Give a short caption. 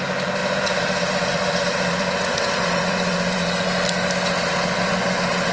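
John Deere 8330 tractor's six-cylinder diesel engine running steadily under load while pulling a Väderstad Carrier 625 XL disc cultivator through stubble, with the discs working the soil.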